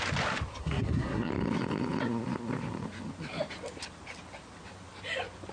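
A Jack Russell terrier growling as it leaps and snaps at a hand, with a sharp knock and rustling as it jumps. The loud part lasts about two and a half seconds, then only a few faint short sounds follow.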